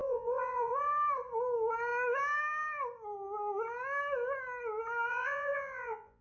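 Husky howling: a long run of wavering notes whose pitch rises and falls from one syllable to the next, stopping about six seconds in.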